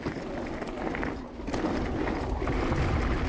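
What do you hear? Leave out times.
Wind buffeting the action-camera microphone, with tyre noise from a mountain bike riding down a dirt trail.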